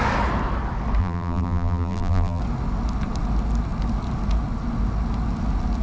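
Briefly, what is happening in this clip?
Steady low rumble of wind on the action camera's microphone and bicycle tyres on the road while riding a vintage Peugeot UJ-10 ten-speed.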